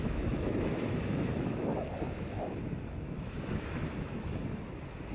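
Wind buffeting the microphone over small waves washing onto the beach: a steady rushing with gentle swells.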